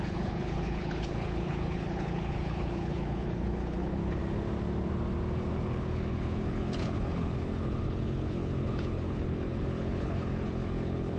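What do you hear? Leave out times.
Go-kart heard from on board at racing speed: its motor runs steadily, its pitch climbing gently.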